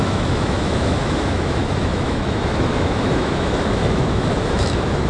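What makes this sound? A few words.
car road noise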